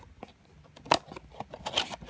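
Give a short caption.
Hands handling a small cardboard figure box: scattered sharp clicks and snips as scissors cut the box open.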